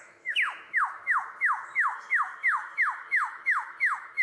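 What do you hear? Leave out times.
Male superb lyrebird singing a mimicry sequence.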